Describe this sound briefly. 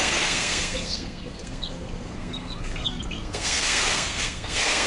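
Baby chicks and ducklings peeping.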